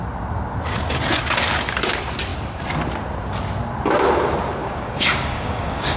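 Hand handling at a milling-machine vise: a sheet of paper rustling as it is pulled out from behind the cutter, then a knock about three and a half seconds in and a sharp click a second later as the steel square and tooling are moved away.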